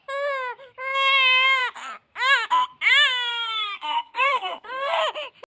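Young baby crying while being massaged: a run of long wavering wails with short gasps between, stopping shortly before the end.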